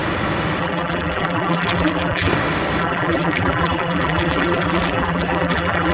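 Cugir FU-36 universal milling machine's power table feed running steadily, with a faint steady whine, while the feed-rate selector is turned toward its maximum of 950 mm/min. Three short sharp clicks come about two seconds in, shortly after, and again over a second later.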